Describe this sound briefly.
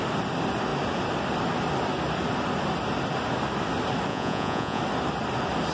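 Steady loud rushing noise of running workshop machinery.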